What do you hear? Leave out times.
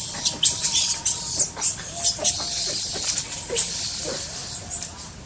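Monkey squealing: a quick run of very high-pitched squeals, each rising and falling.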